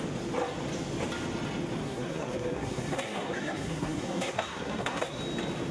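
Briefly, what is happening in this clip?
Rotor aluminium die-casting machine running.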